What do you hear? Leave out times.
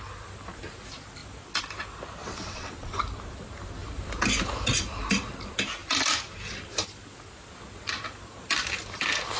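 Forks clicking and scraping on a metal baking tray of noodles, with scattered eating sounds between the clicks.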